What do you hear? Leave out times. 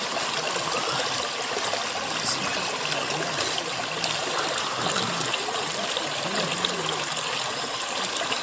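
A small waterfall's thin stream of water running steadily down a rock face into a shallow rocky channel.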